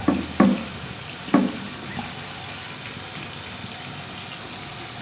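Kitchen knife chopping through fried fermented pork onto a thick wooden chopping block: three knocks within the first second and a half, over a steady hiss.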